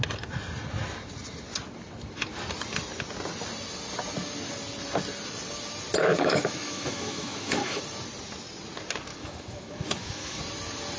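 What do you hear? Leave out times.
Hand tools working the tandem pump bolts under the engine: scattered light metal clicks and scrapes of a wrench and hex key.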